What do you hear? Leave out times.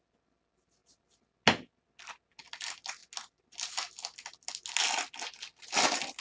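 A few sharp clicks.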